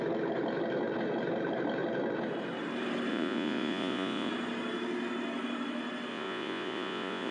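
Radio-controlled Leopard 2A6 toy tank driving across a hardwood floor, giving a steady mechanical running sound from its drive and tracks, which changes slightly about two and a half seconds in.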